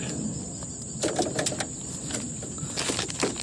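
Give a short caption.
Steady high-pitched insect drone over outdoor background noise.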